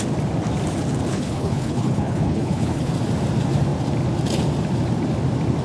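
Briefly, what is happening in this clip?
Steady low wind noise on the microphone, with a few faint, brief rustles.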